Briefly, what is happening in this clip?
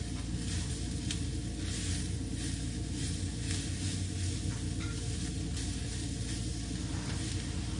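Chopped food and onion frying in a white enamelled pan, sizzling steadily while stirred with a silicone spatula, with small scrapes and ticks.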